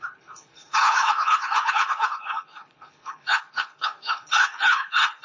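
Hearty laughter from a film soundtrack: a loud burst of laughing about half a second in, then a quick run of short 'ha-ha' laughs.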